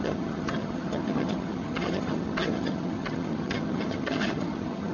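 Irregular light clicks and taps, about a dozen, the sharpest about two and a half seconds in, over a steady low hum.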